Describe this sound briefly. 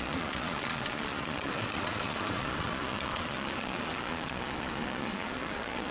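HO scale model freight train running past on the layout's track: a steady rumble and hiss of wheels and motor with many quick clicks over the rail joints.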